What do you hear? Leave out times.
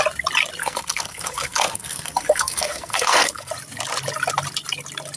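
A water-soaked sand slab crumbled by hand over a tub of water, wet clumps and grains dropping into the water with irregular splashes, crackles and trickling.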